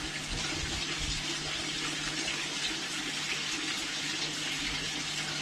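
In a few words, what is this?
background noise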